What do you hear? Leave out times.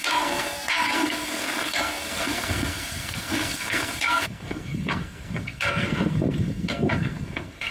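Sliced onions sizzling in a large aluminium pot, with a slotted metal ladle clinking and scraping against the pot as they are stirred.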